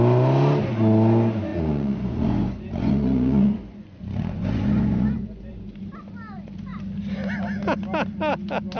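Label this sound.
truck engine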